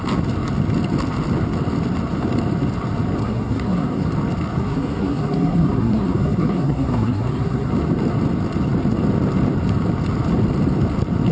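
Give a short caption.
Wind buffeting and road rumble on a handlebar-mounted GoPro camera as a bicycle rides over city streets.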